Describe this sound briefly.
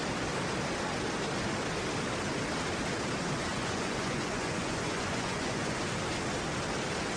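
Montmorency Falls pouring down: a steady, loud rush of falling water with no change throughout.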